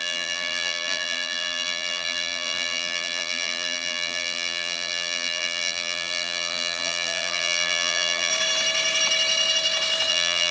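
Makita UD2500 low-speed electric garden shredder running, a steady high whine with a strong single tone and overtones, as thin branches are fed into its cutting drum. It gets louder from about seven and a half seconds in.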